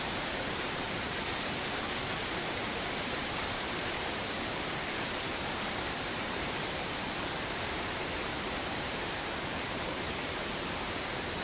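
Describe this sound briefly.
Steady rushing of a stream and waterfall below the bridge, an even hiss of flowing water.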